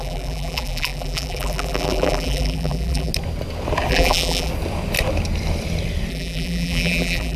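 Spinning reel being worked: a few sharp clicks, then a low steady whir of the reel being cranked in from about two and a half seconds in.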